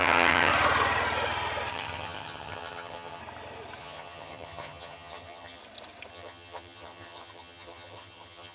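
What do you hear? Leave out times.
Two puppies eating rice from a plastic bowl, with rapid small chewing and lapping clicks.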